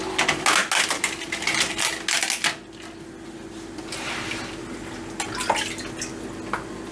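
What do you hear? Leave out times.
Scattered crackles and clicks of hands handling sheets of dry yufka flatbread: pieces broken off the brittle sheet and, dipped in water, laid and pressed into a metal baking tray. A steady low hum runs underneath.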